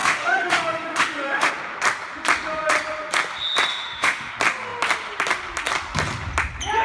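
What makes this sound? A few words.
clapping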